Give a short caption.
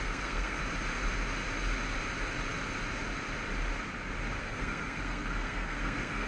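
Wind rushing over a camera on a moving motorcycle, with the bike's running and road noise underneath.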